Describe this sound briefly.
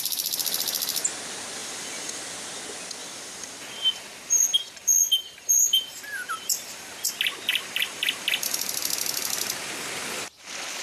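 Birds chirping, with short high calls, clicks and several rapid trills over a steady hiss.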